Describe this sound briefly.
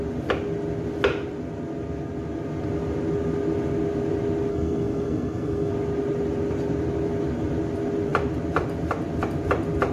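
Kitchen knife chopping ginger on a wooden cutting board.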